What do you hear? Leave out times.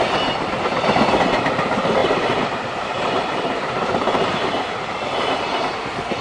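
A container freight train, hauled by a JR Freight EF210 electric locomotive, passing close by: a loud rumble of the wagons with a steady clickety-clack of wheels over rail joints.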